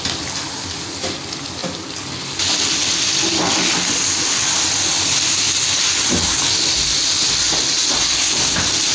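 Chicken and fried bitter gourd (karela) with onions and green chillies sizzling in a frying pan as they are stirred. The sizzle grows suddenly louder about two and a half seconds in, with a few stirring strokes through the mix.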